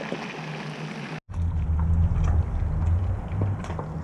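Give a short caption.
Whole redear sunfish frying in a skillet of hot oil.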